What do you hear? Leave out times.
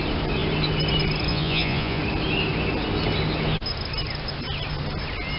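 Outdoor yard ambience through a trail camera's microphone: birds chirping now and then over a steady hiss.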